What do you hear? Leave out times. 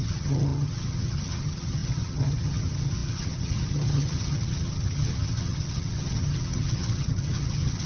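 A car driving in heavy rain: a steady low road and engine rumble under an even hiss of rain on the car.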